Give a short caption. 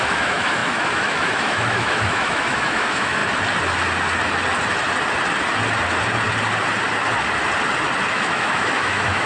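Heavy rain pouring steadily, with a low wind rumble coming and going underneath.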